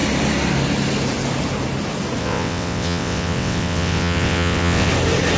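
Road traffic passing, a low engine hum that grows louder in the second half as a vehicle draws near.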